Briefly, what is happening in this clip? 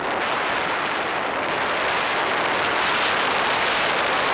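Steady rushing airflow noise on a model aircraft's onboard camera in flight, with no clear engine or motor pitch.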